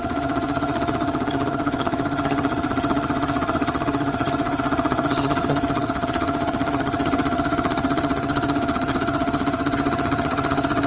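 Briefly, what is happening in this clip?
CTV36 drill-milling machine running steadily, its motor and geared head giving an even hum with a high whine.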